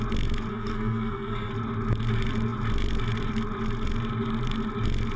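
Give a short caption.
Wind buffeting a handlebar-mounted camera's microphone on a moving bicycle: a loud, unbroken, fluttering rumble with steady road noise beneath it.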